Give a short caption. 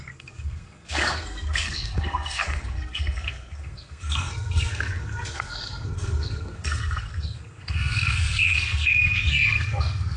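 A crowd of fish splashing and breaking the surface of a pond, water dripping and slapping in uneven bursts over a steady low rumble.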